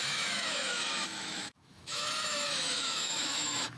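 Cordless drill driving screws with washers through a Velcro strap into plywood, in two runs with a short pause between. The motor's pitch falls during each run as the screw bites into the wood and seats.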